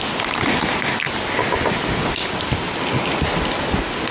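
A dog rolling on its back on the forest floor, with soft rustling and scattered crackles of dry needles and twigs under it.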